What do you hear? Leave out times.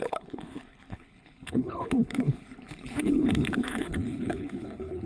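Water gurgling and sloshing around a camera held underwater while snorkeling, with several clusters of sharp crackling splashes.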